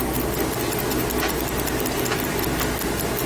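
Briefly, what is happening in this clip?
Mechanical wristwatch movement ticking fast and evenly over a steady low hum.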